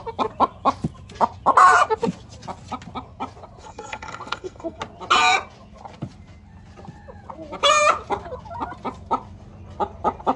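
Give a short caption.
Chickens clucking: quick runs of short clucks.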